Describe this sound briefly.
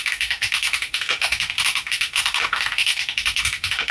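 Typing on a GMMK Pro mechanical keyboard with lubed Holy Panda tactile switches, a polycarbonate plate and GMK keycaps.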